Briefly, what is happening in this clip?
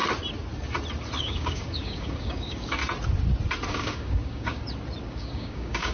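Young guinea fowl pecking and scratching about in a wire cage: irregular sharp taps and scuffles, with a few faint high peeps and bursts of wing flutter.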